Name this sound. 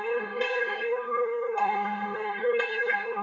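church bell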